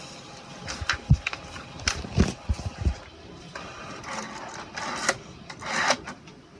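Hand handling an HP inkjet all-in-one printer and its paper: a run of sharp knocks and clicks against the printer's front and tray, the loudest about a second and a half and two seconds in.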